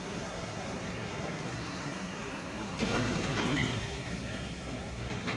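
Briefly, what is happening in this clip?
Roadside traffic noise: vehicle engines running and passing, with indistinct voices.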